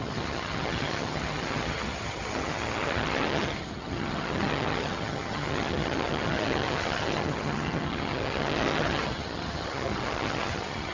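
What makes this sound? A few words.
ocean surf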